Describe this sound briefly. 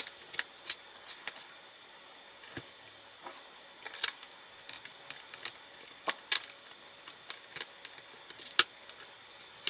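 Irregular small clicks, taps and clacks of a screwdriver and fingers on a laptop's plastic underside as screws are undone and the wireless card and small parts are handled.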